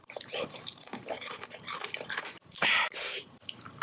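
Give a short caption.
Close-miked biting and crunching of hard candy, a quick, irregular string of sharp crunches with chewing between them.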